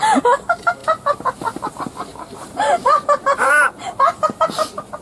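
Several people laughing hard, a rapid string of 'ha-ha-ha' that swells about three seconds in.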